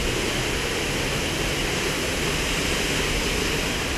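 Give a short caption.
Waterfall roaring.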